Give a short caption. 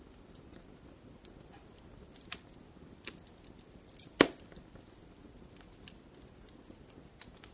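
Fire crackling in a fireplace: a low steady hiss with scattered sharp pops, a few of them much louder.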